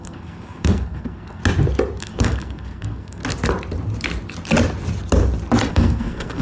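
Scissors cutting the packing tape on a cardboard box, and the cardboard being handled: a string of sharp clicks and knocks, about ten of them, spread irregularly over several seconds.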